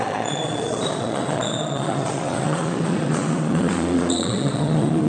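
Table tennis rally: a celluloid ping-pong ball clicking back and forth off the bats and the table in a quick run of knocks, with several short high squeaks of sports shoes on the tiled floor.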